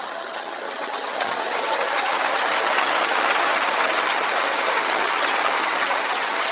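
Large theatre audience applauding, the clapping building slightly over the first few seconds and then holding steady.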